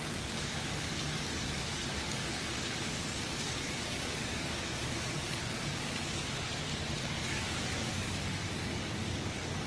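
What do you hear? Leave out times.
Water pouring and splashing into a koi pond, a steady, even rushing with a low hum beneath it.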